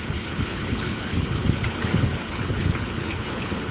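Diesel engine of a UD boom truck idling steadily.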